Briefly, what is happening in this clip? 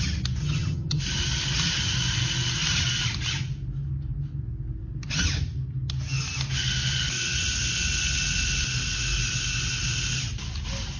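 Lego Technic car's small electric motors whirring under load, with the gears and wheels grinding as the car strains to climb over an obstacle. The whirring stops briefly a few times.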